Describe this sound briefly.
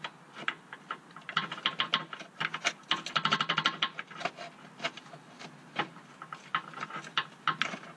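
Rapid metallic clicking in short bursts as a subframe bushing bolt is worked into its mount; the bolt feels cross-threaded.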